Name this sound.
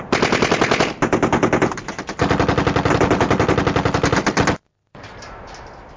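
submachine gun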